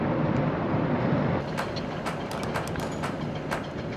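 A bicycle on the move: a steady rushing noise of riding that eases off a little under two seconds in, after which comes a string of sharp, irregular ticks and clicks.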